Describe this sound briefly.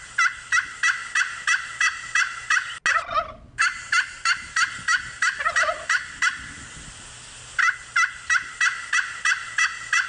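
Turkey toms gobbling: bouts of quick, evenly spaced notes, several runs in a row with short gaps between them.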